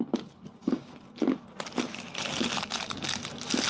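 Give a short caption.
Clear plastic wrapper of a pressed military dry ration bar crinkling and tearing as it is peeled open, in several bursts with quiet gaps. A few short, sharp crunches as pieces of the dry bar are broken off.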